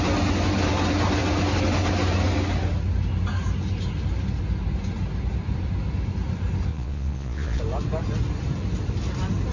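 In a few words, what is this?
aircraft hum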